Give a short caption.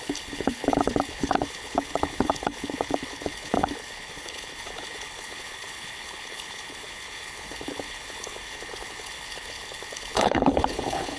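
Underwater sound picked up through a camera housing: a steady faint hiss with a thin steady whine, broken by short clusters of crackling and clicking.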